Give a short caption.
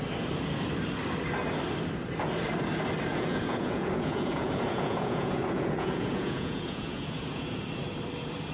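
Concertina razor wire mesh welding machine running, a steady mechanical noise with a few sharp clicks.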